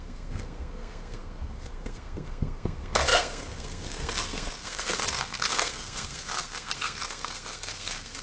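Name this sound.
cling film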